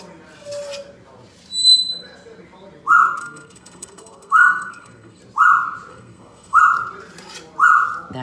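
A pet bird calling: one high whistled note about one and a half seconds in, then a short call repeated five times, roughly once a second.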